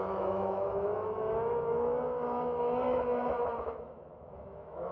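Autograss race cars' engines running hard as they lap the shale oval, with one car passing close. About four seconds in the engine sound drops away sharply, then swells briefly again near the end.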